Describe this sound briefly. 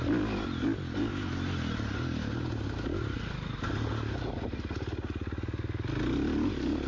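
Dirt bike engine revving up and down repeatedly as the rider accelerates and backs off along a tight trail, heard from a helmet camera.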